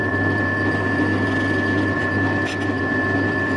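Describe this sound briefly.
Bench drilling machine running steadily, a constant high whine over a low hum, with a few faint ticks.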